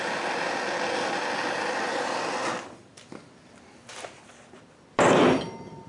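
Propane torch hissing steadily for about three seconds, then stopping. Then three hard knocks with a short metallic ring, about a second apart, as the heated Chevy pinion shaft is banged on the wooden workbench to try to shock its pressed-on inner bearing loose.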